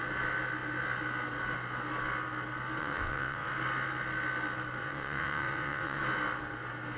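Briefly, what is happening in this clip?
1996 Arctic Cat Bearcat 340 snowmobile's two-stroke engine running steadily while riding along a snow trail.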